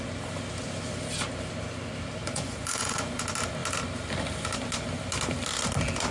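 Light scratching, rustling and scattered clicks against cardboard, busiest from about two and a half seconds in and loudest near the middle and again near the end, over a steady low hum.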